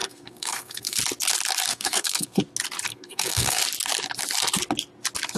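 Trading-card pack wrapper crinkling and tearing as it is opened by hand, in several separate bursts of rustling with short pauses between.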